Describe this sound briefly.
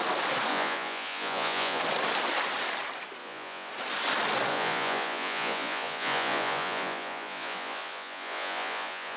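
Gentle sea waves breaking and washing up the shore.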